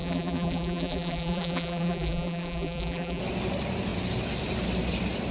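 Seawater lapping and washing against the rocks at the edge of a harbour, a steady wash of noise, with a low steady hum underneath.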